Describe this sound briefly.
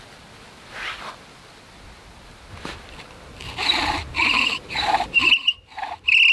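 Bow drill working for a friction fire.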